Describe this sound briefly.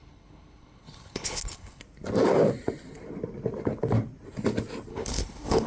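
Handling noise from opening a cardboard pipe box and lifting out a briar pipe: wrapping rustling and scraping, with scattered light taps and clicks on a wooden desk. It is busiest for the first three-quarters, goes quiet.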